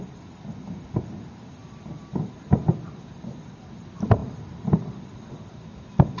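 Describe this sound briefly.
Fireworks display.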